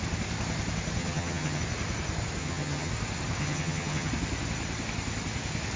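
Steady outdoor background noise: a low, fluttering rumble under an even hiss, with no distinct events.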